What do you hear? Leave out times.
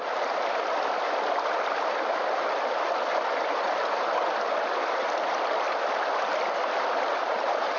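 Fast, shallow mountain stream rushing over rocks: a steady, unbroken rush of water.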